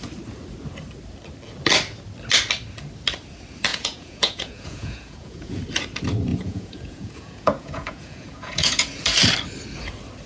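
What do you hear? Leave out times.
Scattered taps and clicks of fingers and nails on a wooden tabletop and on a hard plastic toy.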